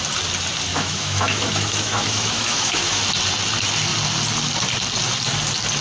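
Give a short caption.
Puff-puff dough balls deep-frying in hot sunflower oil: a steady sizzle dotted with crackles and pops.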